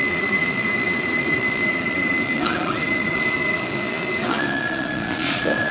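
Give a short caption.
Stepper motors of a CNC hot-wire foam cutter whining as the machine cuts foam.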